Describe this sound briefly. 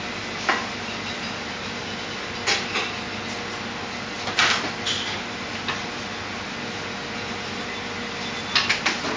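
Metal pizza pans clanking now and then as they are lifted and stacked, over a steady hum of kitchen machinery.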